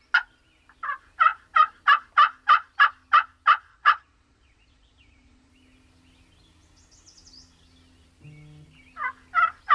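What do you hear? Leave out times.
Wild turkey calling.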